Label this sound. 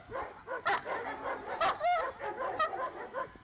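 dog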